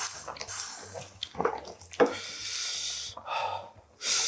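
Chopsticks stirring noodles and seafood in a pot of simmering ramen broth: irregular wet squishing and bubbling, with two short sharp sounds around the middle and a loud breathy hiss near the end.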